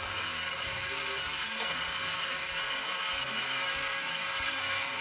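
Electric heat gun running with a steady whoosh, shrinking heat-shrink tubing over a wire-nut splice; a single sharp click about two seconds in.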